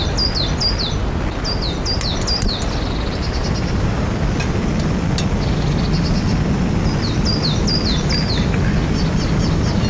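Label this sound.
bird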